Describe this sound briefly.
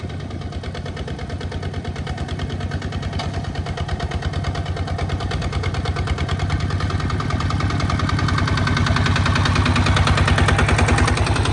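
Small diesel engine of a loaded two-wheel tractor chugging with a fast, even knock.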